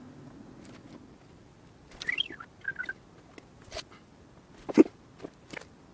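Pen tracing on masking tape over a plastic welding helmet, with faint squeaks and small handling clicks, while the helmet is held and turned. A sharp knock about five seconds in is the loudest sound.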